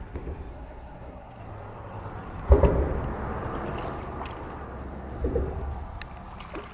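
A hooked crappie being reeled in on a spinning reel, with water sloshing as the fish comes up to the surface. A loud knock a little under three seconds in and a smaller one about five and a half seconds in.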